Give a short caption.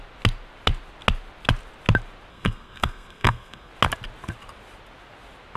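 Batoning: a wooden stick striking the spine of a large knife set across an upright log to split it for kindling.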